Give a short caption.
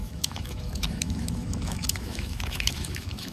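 Several cats eating dry kibble, with many small, irregular crunches and clicks from chewing, over a low rumble.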